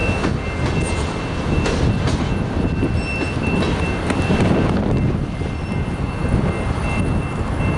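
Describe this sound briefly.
Freight train cars rolling through a level crossing, wheels clattering on the rails, while the crossing bells ring steadily.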